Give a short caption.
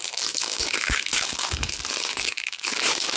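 Shiny printed wrapper being torn and peeled off a plastic mystery toy egg by hand: continuous crinkling and tearing.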